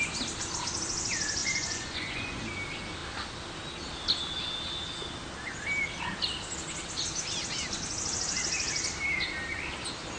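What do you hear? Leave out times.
Forest ambience from a relaxation-sounds app: many birds chirping and twittering over a soft background, mixed from the app's forest and birdsong tracks.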